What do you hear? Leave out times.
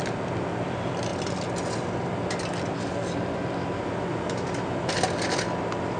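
Aluminium foil crinkling and a hand rubbing as sesame seeds are patted onto marinated chicken, in a few short rustles, over a steady hum.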